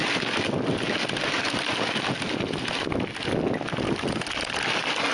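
Mountain bike riding over a dirt track: tyres crunching and the bike rattling, with many small clicks and crackles over a steady rush of wind on the microphone.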